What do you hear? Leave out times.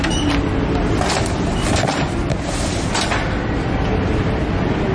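Wire shopping cart rolling over a hard store floor, a steady rumble with the basket rattling. A few sharp knocks break in.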